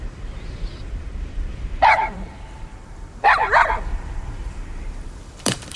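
A dog barking: one bark about one and a half seconds in, then two or three quick barks a second and a half later. A few sharp clicks follow near the end.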